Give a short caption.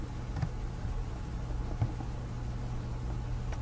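Steady low electrical hum of a computer recording setup.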